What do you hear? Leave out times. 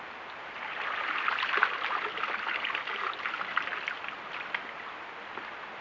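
American black bear splashing in a shallow muddy pool, water pouring and dripping off its fur as it rises and moves.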